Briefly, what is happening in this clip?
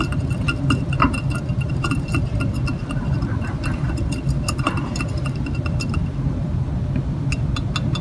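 A coffee stirrer stirring salt into water in a small jar, its faint irregular clicks and taps against the jar's sides as the salt dissolves.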